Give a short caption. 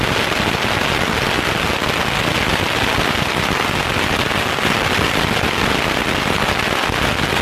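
A long string of firecrackers going off in a continuous rapid crackle.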